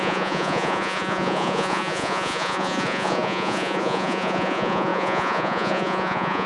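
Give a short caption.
F-22 Raptor's twin Pratt & Whitney F119 turbofan engines running during a minimum radius turn.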